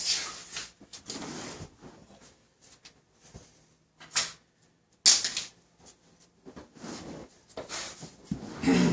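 Handling noises as clamps are fitted to a heavy rug draped over a drying-rack pole: rustling of the rug with scattered clicks and knocks.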